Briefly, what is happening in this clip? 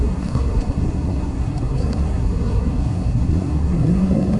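A boat motor running steadily, its pitch slowly shifting, with a few light clicks as a fishing lure is handled in a mesh landing net.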